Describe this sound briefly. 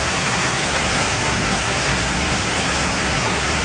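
Steady rain falling on a paved surface.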